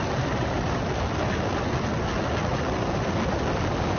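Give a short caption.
1940 Waco UPF-7 open-cockpit biplane in steady cruising flight: its seven-cylinder Continental radial engine and propeller running at a constant pitch under a heavy, even rush of wind over the cockpit and microphone.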